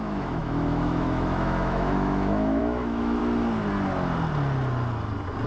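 Motorcycle engine climbing a rough, steep dirt track, its pitch falling, rising again around the middle, then falling as the throttle changes, over a steady rumble of the ride.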